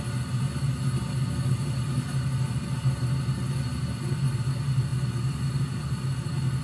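Gas furnace firing: the draft inducer fan motor and the burner flames running with a steady hum and rumble.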